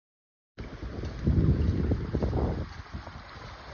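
Dead silence, then a little under a second in, wind buffeting the microphone in low gusty rumbles, strongest for a second or so before easing, over a small rocky creek running.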